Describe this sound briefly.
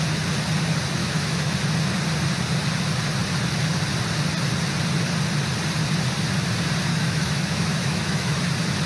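Brooks Falls, a low river waterfall, pouring steadily into the rapids below: an even, unbroken rush of water.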